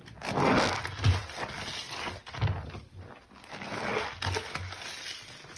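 A gloved hand sloshing and squeezing foamy, sudsy water in a sink basin: uneven wet swishes that swell and fade several times, with soft low thuds, the sharpest a little over a second in.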